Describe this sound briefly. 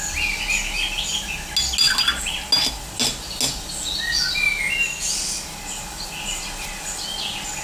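Birds chirping and singing continually in the background.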